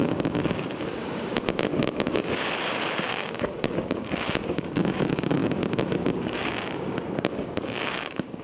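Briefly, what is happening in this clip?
100-shot, 1.2-inch firework cake (R7108 'Prometey') firing shot after shot, with launch bangs and aerial bursts.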